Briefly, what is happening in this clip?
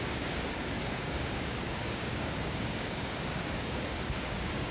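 Steady rushing of a mountain waterfall and a stream cascading over rocks.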